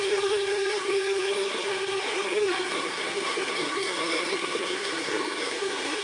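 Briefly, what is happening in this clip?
Countertop blender running with its lid held down, blending chunky raw vegetables, fruit and frozen banana with water into a smoothie. A short first burst.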